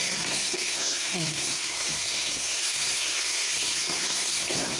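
Onion, tomato and coriander-leaf masala sizzling in a nonstick pan as a wooden spatula stirs and scrapes through it, the masala being fried down until well browned.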